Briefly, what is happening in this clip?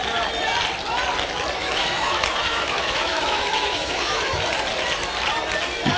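A church congregation's many overlapping voices, calling out and murmuring at once.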